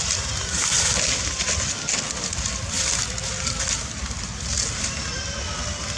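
Dry leaf litter crackling and rustling in short irregular bursts as monkeys shift about on it, over a low steady rumble.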